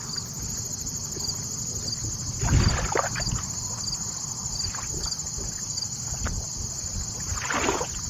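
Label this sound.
water lapping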